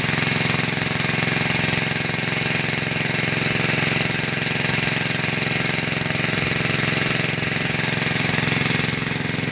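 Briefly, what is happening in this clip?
Small engine driving a tubewell pump, running steadily, with a heavy stream of water gushing from the outlet pipe and splashing down.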